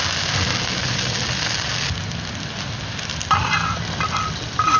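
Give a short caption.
Food stir-frying in a steel wok: a metal spatula clicking and scraping against the pan.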